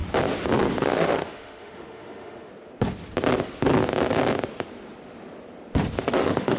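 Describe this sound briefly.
Big cylinder fireworks shells bursting close overhead.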